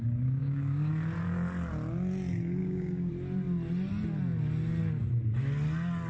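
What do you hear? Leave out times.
Wreck-race car engines running hard on a dirt track, revving under throttle.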